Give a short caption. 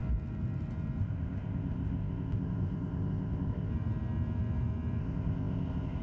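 Boeing 737 jet engines at takeoff power, heard from inside the cabin over the wing: a loud, steady rumble with several steady whining tones above it as the jet lifts off and climbs.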